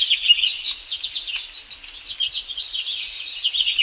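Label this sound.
chirping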